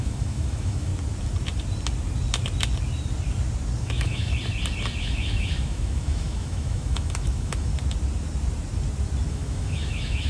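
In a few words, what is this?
bird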